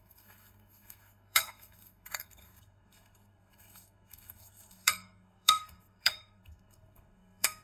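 Metal spoon stirring sugared lemon slices in a glass dish, knocking against the glass in sharp, irregular clinks with a short ring, most of them in the second half.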